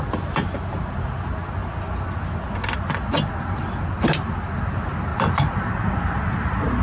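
Scattered sharp metallic clicks and clinks of bolts and small hardware being handled and set on a metal anchor-mount plate, about eight in all and bunched near the middle, over a steady low background hum.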